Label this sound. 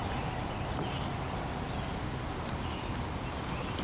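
kayak gear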